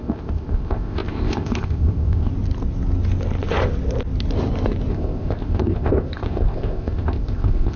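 Close-miked mouth sounds of eating soft chocolate ice cream: scattered wet clicks and smacks, a little louder around the middle, over a low steady hum.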